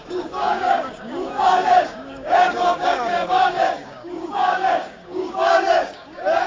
Athens. Protesters in front of the parliament - 05.05.2010